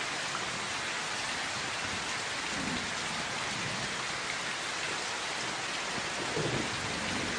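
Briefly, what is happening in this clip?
Heavy rain falling hard and steadily, with low rolls of thunder a few times.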